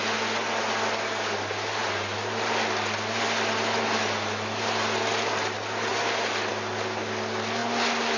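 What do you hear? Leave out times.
Twin-shaft shredder tearing up a scrapped car body: a steady drive drone whose pitch wavers and dips now and then as it loads, over continuous crunching and tearing of sheet metal.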